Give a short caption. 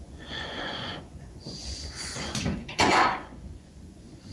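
Chef's knife slicing through a firm block of salted ricotta, a handful of strokes, each a short scrape that ends in a knock of the blade on the cutting board.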